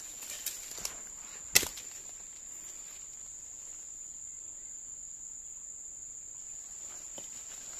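Forest insects droning steadily on one high-pitched note, with a few sharp snaps or clicks; the loudest is about two seconds in, and another comes near the end.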